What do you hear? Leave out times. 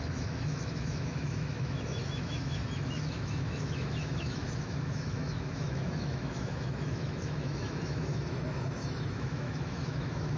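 Street traffic noise: a steady rumble of cars on a road nearby, with faint small sounds over it.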